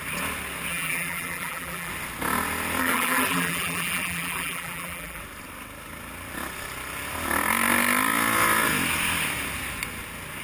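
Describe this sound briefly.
Dirt bike engine revving up in repeated bursts as the throttle is opened and shut over rough trail, under a steady low drone of the engine running between blips.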